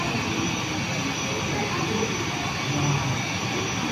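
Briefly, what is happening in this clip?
Steady hall ambience around a model railway and airport layout: a constant airy hiss with a low murmur of distant visitor chatter underneath.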